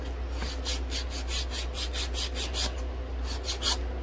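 Hand nail file rasping back and forth across an acrylic nail in quick, faint strokes, about five a second, with a brief pause or two.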